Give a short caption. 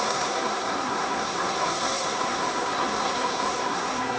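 Metal lathe running during a light chamfering pass with a carbide insert tool.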